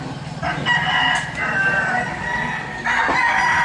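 A rooster crowing twice, each crow a long call of a second or more, the second starting about three seconds in.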